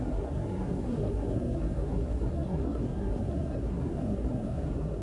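A car engine idling, heard from inside the cabin as a steady low rumble.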